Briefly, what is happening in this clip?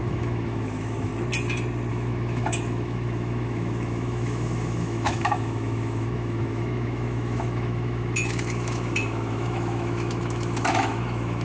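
Kubota K008 mini excavator's small diesel engine running steadily under hydraulic load, with scattered sharp metallic clanks and knocks from the bucket and its linkage as it digs and pulls at bush roots.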